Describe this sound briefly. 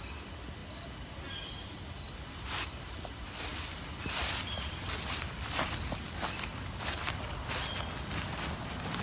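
Insect chorus: a steady high-pitched buzz.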